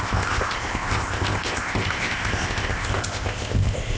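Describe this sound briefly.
Hooves of a small group of Zwartbles sheep clicking on a tarmac lane as they walk along, in many quick irregular ticks.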